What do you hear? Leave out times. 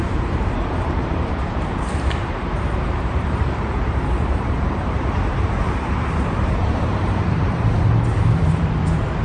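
Steady street noise outdoors in a city, mostly a low rumble of traffic with no clear single event.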